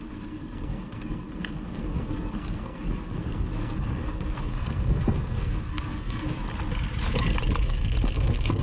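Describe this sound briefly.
Riding a mountain bike on a dirt trail: wind buffeting and rumble on the microphone, with scattered rattles and clicks from the bike over rough ground.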